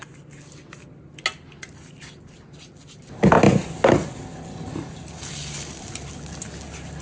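Kitchen handling sounds around a metal roasting pan: three sharp knocks close together about three seconds in, then faint rustling and scraping.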